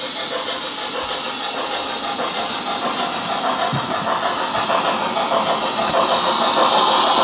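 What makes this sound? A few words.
model locomotive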